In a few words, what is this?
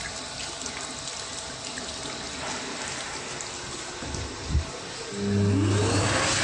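hand dryer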